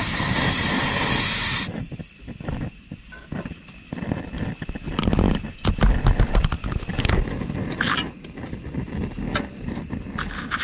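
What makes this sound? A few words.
camping stove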